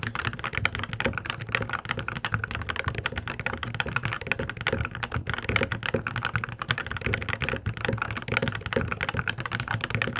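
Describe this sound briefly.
Fast, continuous typing on a mechanical keyboard: dense key clacks with no pauses.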